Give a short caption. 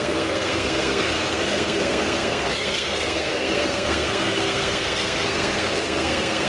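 A large engine or machine running steadily and loudly, without a break.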